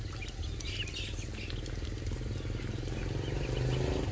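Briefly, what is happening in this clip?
Ducklings peeping in short, high chirps throughout, over a steady low rumble.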